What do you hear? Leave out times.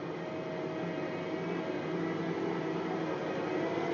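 Vervaet Hydro Trike self-propelled slurry injector running steadily as it drives across the field, growing steadily louder as it approaches, with a steady whine over the engine.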